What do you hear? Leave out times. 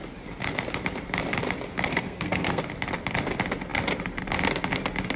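Fireworks going off in quick succession, a dense, continuous stream of cracks and bangs, heard from inside a car.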